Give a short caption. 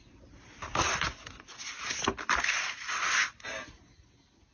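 Paper rustling as glossy magazine pages are handled and turned.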